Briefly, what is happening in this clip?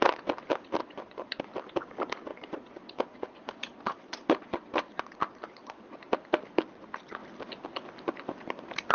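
Chalk sticks being bitten and chewed: sharp, crackling crunches in irregular bursts.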